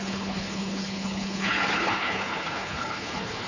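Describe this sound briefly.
Steel pipe mill machinery running: large steel pipes on roller conveyors.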